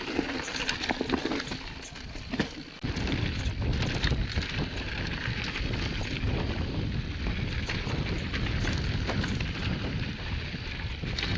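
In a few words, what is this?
wind noise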